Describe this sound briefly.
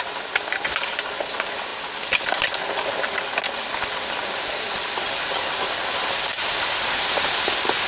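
Scattered clicks and knocks of a wooden board being handled and bar clamps being set and tightened.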